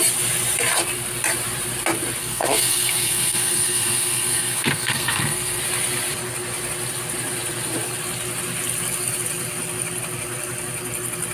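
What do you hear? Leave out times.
Small chicken pieces sizzling in an aluminium wok while a metal spatula stirs and scrapes them, with sharp clinks of the spatula against the pan.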